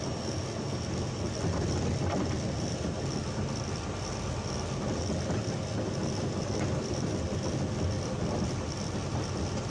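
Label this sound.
dump truck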